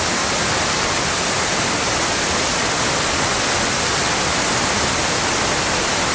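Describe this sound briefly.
River rapids: water rushing steadily over rocks, an even, unbroken noise.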